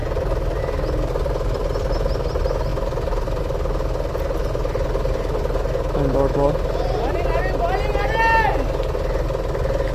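Voices calling out across the cricket field, rising and falling, about six to nine seconds in. Underneath is a steady drone with a constant hum and low rumble.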